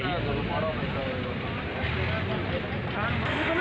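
A steady low engine hum with people talking in the background.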